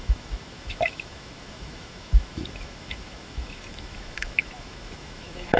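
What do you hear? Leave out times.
Water heard from a GoPro camera submerged in a flooded ditch.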